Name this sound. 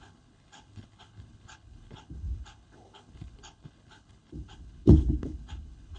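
clock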